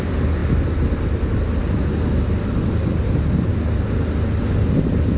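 Wind buffeting the microphone aboard a moving wakesurf boat, a steady low rumble with the boat's engine droning underneath.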